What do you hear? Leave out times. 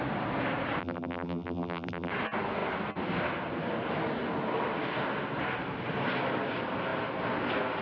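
Boeing 727-200 freighter's three Pratt & Whitney JT8D low-bypass turbofans at takeoff power as the jet climbs out overhead.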